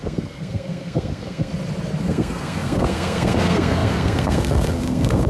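Motor grader's diesel engine plowing snow, growing louder as it comes up and passes, with a rush of thrown snow and wind buffeting the microphone.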